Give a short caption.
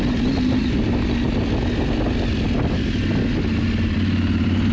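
Motorcycle engine running steadily at low speed, a constant drone that wavers slightly in pitch.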